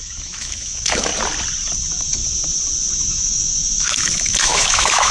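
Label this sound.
insects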